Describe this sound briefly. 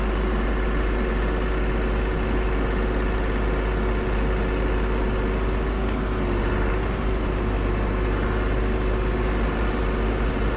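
Bobcat E42 mini excavator's diesel engine running steadily, with a deep rumble and a steady whine over it.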